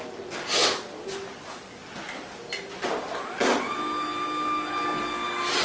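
Permobil F5 VS power wheelchair's standing actuator: a click just before three and a half seconds in, then its electric motor running with a steady whine as the chair starts raising the seat toward standing.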